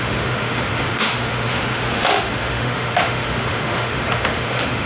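A plastic 8x10 sheet-film holder being forced into the spring-loaded ground-glass back of a wooden 8x10 view camera: three sharp clicks and knocks about a second apart, then a few fainter ticks. The holder is catching on the back and only locks in after much finagling.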